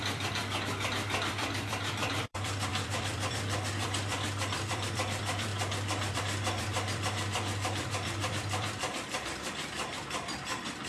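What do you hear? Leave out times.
Electric-motor-driven chaff cutter running, its flywheel-mounted blades chopping green maize stalks into fodder with a rapid clicking over a steady motor hum.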